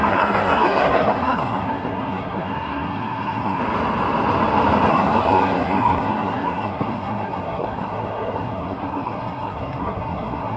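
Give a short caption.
Freight train cars rolling past at speed: steady wheel-on-rail noise that swells and fades several times as the cars go by.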